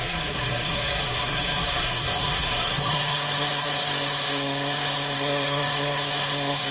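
Chainsaw running at steady full throttle in a chainsaw mill, ripping a 2-inch slab from a white oak log, its pitch holding even under load. The deepest part of the hum drops away about two and a half seconds in.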